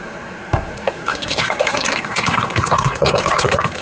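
Hot broth poured from a cooking pot into a plastic mug: a trickling, splashing stream that starts about a second in and runs until near the end. A sharp knock at the very start is the loudest single sound.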